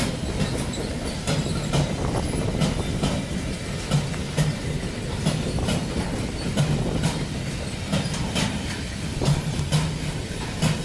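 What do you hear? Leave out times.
Loaded car-carrier freight wagons rolling past at very low speed: steel wheels clacking and thudding over the rail joints in a slow, uneven rhythm.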